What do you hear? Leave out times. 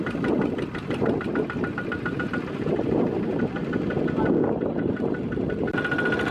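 Single-cylinder diesel engine of a Kubota RT140 two-wheel walking tractor working under load while it drags a loaded trailer through deep mud.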